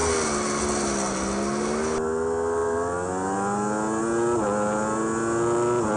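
Yamaha R1 superbike's inline-four engine accelerating hard, its pitch climbing steadily, with two quick upshifts about four and a half and six seconds in, each a sudden drop in pitch. A steady hiss over the engine cuts off about two and a half seconds in.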